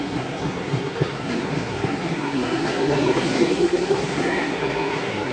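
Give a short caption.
Tobu Tojo Line electric train accelerating away.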